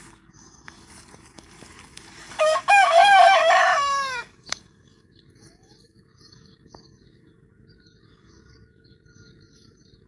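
Rooster crowing once, about two seconds in: a short first note, then a longer loud crow of under two seconds that drops in pitch at the end.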